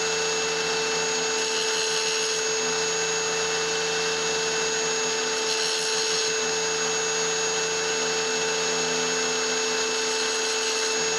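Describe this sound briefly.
Wet tile saw running with a steady hum while a small piece of petrified wood is held against the blade to grind it into a die; the grinding of stone on the blade comes and goes over the hum.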